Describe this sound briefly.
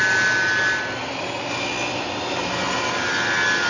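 Jobsite table saw running and ripping rough-sawn boards, the blade cutting along a bark-covered live edge. Loudness swells and eases as the wood is fed through, with a brief high whine coming and going.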